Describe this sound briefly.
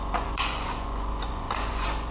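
Plastic spreader scraping and tapping on a mixing board as body filler is worked until it is evenly mixed: a string of short, irregular scrapes and clicks. Under it runs a steady low machine hum.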